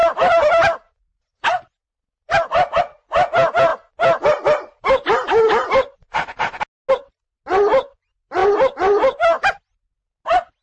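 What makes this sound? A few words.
dog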